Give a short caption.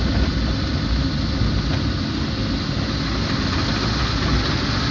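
Engine and tyre noise of a moving vehicle, a steady low drone that slowly gets louder as it drives on.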